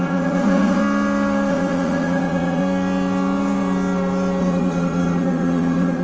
room, Novigrad, Croatia - wind instrument
12 July 2014, 21:59